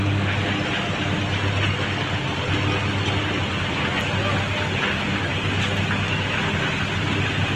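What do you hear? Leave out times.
Diesel engines of a farm tractor and a backhoe loader running hard under load as the loader pushes a sugarcane-laden trailer through deep mud.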